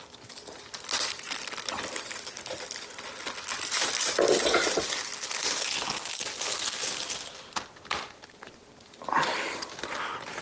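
Plastic wrapping on a DVD case crinkling and tearing as it is worked open by hand, in irregular spells, busiest from about three and a half to seven and a half seconds in, with a few sharp clicks.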